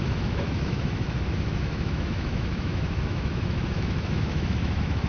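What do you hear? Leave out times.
Rental go-kart engines idling together, a steady low drone heard from the seat of one kart.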